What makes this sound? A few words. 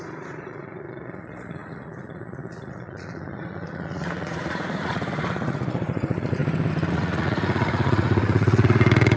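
engine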